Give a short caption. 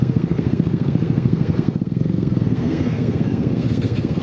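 Motorcycle engines idling.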